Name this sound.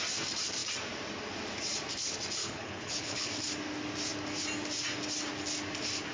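wire brush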